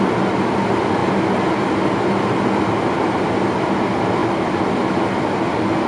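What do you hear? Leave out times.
Steady running noise of a passenger train heard inside the driver's cab.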